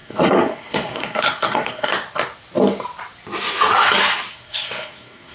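A string of light clicks and taps from handling styrene model-kit parts and opening a small glass bottle of plastic cement. There is a short scraping rustle about three and a half seconds in.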